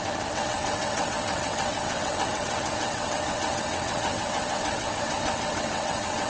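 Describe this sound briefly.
Bakery dough-dividing machinery running steadily.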